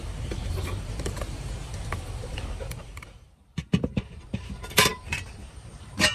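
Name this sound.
metal parts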